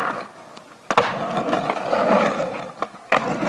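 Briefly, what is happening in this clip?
Skateboard wheels rolling on a concrete path, with several sharp clacks of the board.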